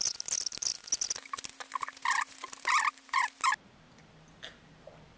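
Fast-forwarded talk and eating noises: a squeaky, chipmunk-like chattering voice over rapid clicks, cutting off suddenly about three and a half seconds in. After that there is quiet room tone with a faint low hum.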